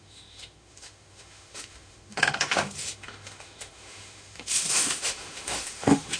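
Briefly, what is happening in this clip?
Handling noises.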